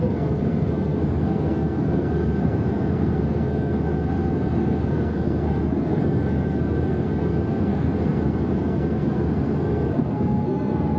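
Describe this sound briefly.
Steady cabin roar inside a Boeing 787-8 Dreamliner on approach, with its GEnx-1B engines and the airflow over the extended flaps.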